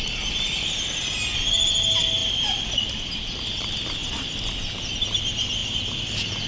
United States Minor Outlying Islands - Laysan albatross soundscape ...
Laysan albatross soundscape ... Sand Island ... Midway Atoll ... bird calls ... laysan albatross ... canaries ... bristle-thighed curlew ... open lavalier mics on mini tripod ... background noise ... Midway traffic ... handling noise ... some windblast ...